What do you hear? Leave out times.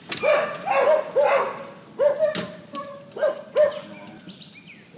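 Sniffer dog whining and yipping in short groups of calls, with quiet gaps between them.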